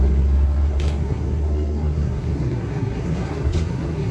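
Inside a moving New Flyer D40LF diesel city bus: the steady low drone of the engine and road rumble, with a faint steady whine above it. There are two short clicks, about a second in and again near the end.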